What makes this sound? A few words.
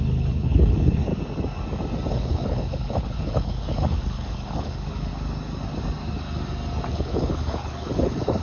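engine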